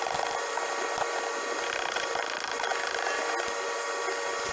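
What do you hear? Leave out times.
Razor-blade window scraper worked across windshield glass in repeated strokes, scraping off cured windshield-repair resin.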